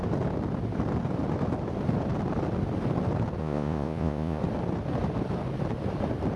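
Wind buffeting the camera's microphone: a steady, low rushing noise.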